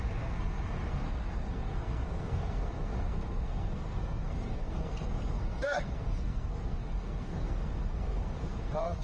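Steady low rumble of a vehicle's cabin on the move, engine and road noise. A short voice sounds about six seconds in, and talk starts near the end.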